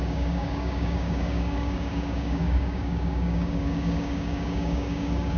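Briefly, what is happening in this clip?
SANY SY80U mini excavator's diesel engine running steadily as the machine works.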